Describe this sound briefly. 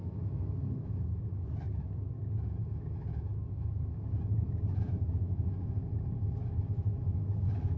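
Cummins ISL9 diesel engine of a NABI 40-SFW transit bus, heard from the rear seats as the bus drives.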